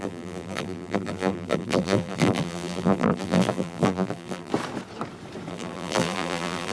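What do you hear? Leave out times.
Aluminium frame poles clattering and knocking as they are fitted into the plastic base of a portable ice shanty.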